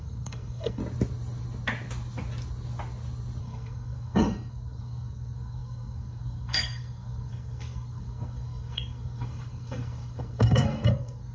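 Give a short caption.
Kitchen handling noises from a metal spoon and a stainless wok: scattered knocks and clinks.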